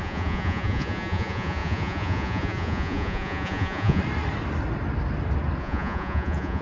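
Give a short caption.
Steady low rumble of vehicles with a faint steady whine over it.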